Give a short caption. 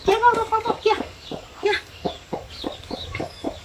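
A mother hen clucking in a quick, steady run while her chicks peep in high, short notes.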